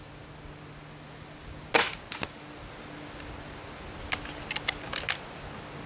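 Gamo Swarm Maxxim .22 break-barrel air rifle firing once with a sharp crack about two seconds in, then a second, quieter crack half a second later. A run of light metallic clicks follows as the barrel is broken open and cocked for the next shot.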